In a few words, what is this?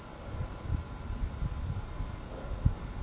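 wind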